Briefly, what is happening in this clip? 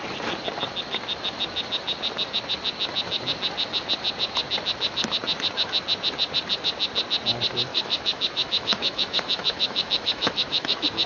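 A strawberry poison dart frog (Oophaga pumilio) calling.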